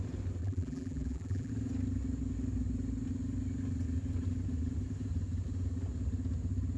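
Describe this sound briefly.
An off-road 4x4's engine running steadily at low speed on a rutted dirt track, with a deep rumble.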